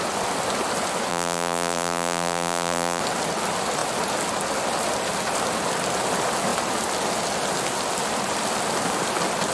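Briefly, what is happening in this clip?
Heavy rain falling steadily on a parking lot, an even, unbroken wash of sound with no single drops or thunder standing out.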